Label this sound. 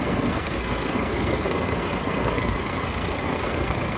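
quad bike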